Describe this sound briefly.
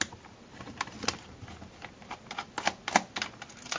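Small screwdriver turning the screws out of a Casio VL-1's plastic back case, with the case being handled.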